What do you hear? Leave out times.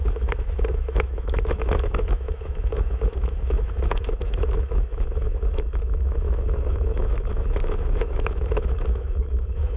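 Heavy wind buffeting on the microphone of a handlebar-mounted camera as a 2014 Breezer Repack Team mountain bike descends a dirt trail at speed, with tyre noise and frequent sharp clicks and knocks from the bike rattling over bumps.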